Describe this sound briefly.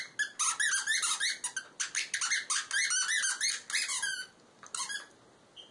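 Husky puppy chewing a rubber squeaky dog toy.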